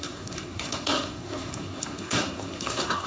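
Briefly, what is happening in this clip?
A cardboard box and its packaging being opened by hand: flaps lifted and torn open, paper and plastic rustling.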